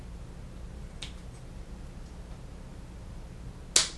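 Scissors snipping through autumn olive stems: a lighter snip about a second in and a loud, sharp snip near the end.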